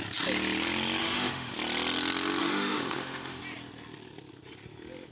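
A Chinese-made 250cc dirt bike engine pulls away under throttle. Its pitch climbs, drops briefly about one and a half seconds in, climbs again, then fades as the bike rides off.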